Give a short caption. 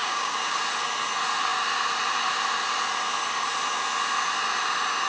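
Handheld heat gun blowing steadily as it pushes poured resin across the board.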